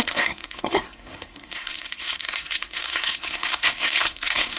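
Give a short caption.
Wrapper of a trading card pack crinkling and tearing as the pack is opened, with scattered rustles and clicks of handling.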